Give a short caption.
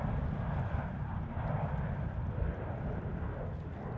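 Airbus A320 jet airliner taking off under takeoff thrust: a steady, deep engine rumble as it accelerates down the runway and lifts off.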